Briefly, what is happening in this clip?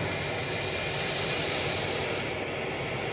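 Airbus A330 freighter's twin jet engines running as it rolls along the runway: a steady rushing noise that grows louder.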